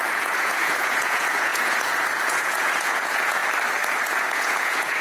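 Applause from a seated audience, many people clapping steadily in a hard-walled hall.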